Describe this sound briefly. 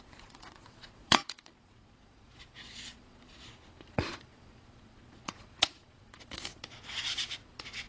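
A plastic DVD case being opened and handled: several sharp snaps from the case and its hinged inner disc tray, between stretches of plastic rustling and scraping.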